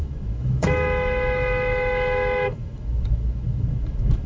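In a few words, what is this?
car horn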